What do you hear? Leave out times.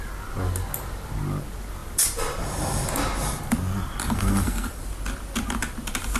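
Typing on a computer keyboard: irregular keystroke clicks.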